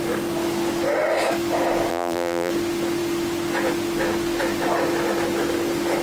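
Felt-tip marker drawing on a cardboard drawer front: faint, scratchy strokes, the loudest about half a second in, then a few small ticks, over a steady low hum.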